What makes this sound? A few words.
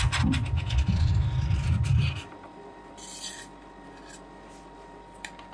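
spatula scraping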